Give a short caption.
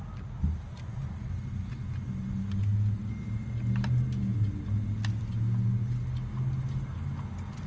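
Hydraulic porta power pushing out the dented sheet-metal nose of a VW bus, with a few sharp metal knocks and pops, two of them louder, over a steady low hum.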